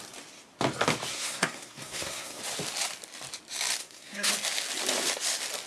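Wrapping paper rustling and crinkling as a gift package is unwrapped by hand, starting sharply about half a second in.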